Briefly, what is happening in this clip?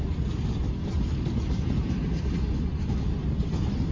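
Freight train wagons rolling past at steady speed, a continuous rumble with the wheels clacking over rail joints.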